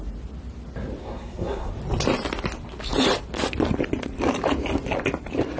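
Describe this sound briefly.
Close-miked eating sounds of a large smoked sausage being bitten and chewed.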